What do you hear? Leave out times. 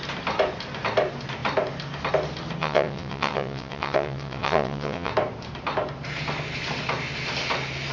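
Leach-style treadle potter's wheel kept spinning by steady foot pumping.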